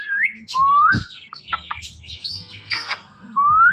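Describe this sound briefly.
Indian ringneck parakeet calling.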